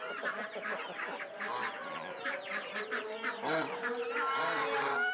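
Backyard flock of chickens and domestic geese calling: a busy run of short clucks, with louder calls at the very start and again about four and a half seconds in.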